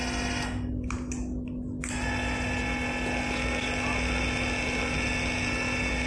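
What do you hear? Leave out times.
Small 24 V DC linear actuator's electric motor and gearbox running with a steady hum as the rod moves.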